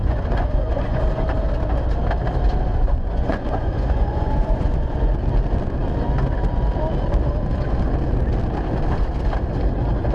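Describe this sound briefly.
Mitsubishi Lancer Evolution IX rally car's turbocharged four-cylinder engine at full load, heard loud from inside the cabin, revving up again and again as it climbs through the gears. Under it runs a heavy rumble from the tyres on the gravel.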